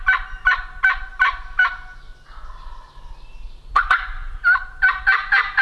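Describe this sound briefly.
Wild turkey gobbling.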